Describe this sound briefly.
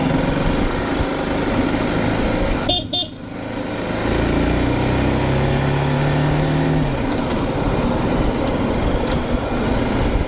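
Motorcycle ride on a road: steady wind noise over a BMW G310GS's single-cylinder engine.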